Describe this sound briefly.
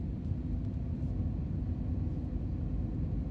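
Steady low rumble of cabin noise inside an Airbus A320neo (A320-251N) descending on approach: its CFM LEAP-1A turbofan engines and the airflow over the fuselage, heard from a seat just behind the wing. A faint steady hum sits over the rumble throughout.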